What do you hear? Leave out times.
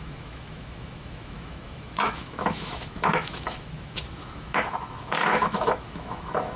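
Metal challenge coin being handled and turned over on a tabletop.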